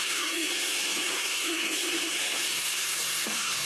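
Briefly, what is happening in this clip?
Handheld electric power tools working pine. For most of the time a small high-speed motor tool runs steadily under load, a rotary tool with a sanding drum grinding into the wood.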